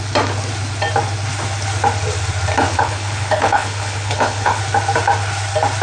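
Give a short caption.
Chopped onion and ginger-garlic paste sizzling as they are sautéed in hot oil, stirred with a wooden spatula.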